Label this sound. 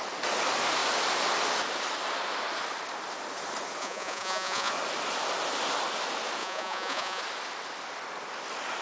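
waves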